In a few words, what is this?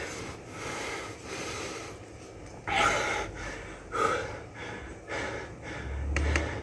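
breathing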